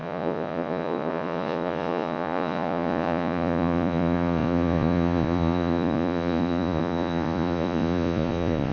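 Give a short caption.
Soviet-built M62 'Gagarin' diesel locomotive's two-stroke V12 diesel running under load as it hauls a freight train past.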